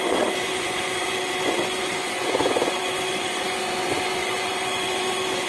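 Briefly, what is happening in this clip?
Electric mixer beating whipping cream made from whipping powder and milk, its motor running with a steady whine. There are a few light knocks along the way.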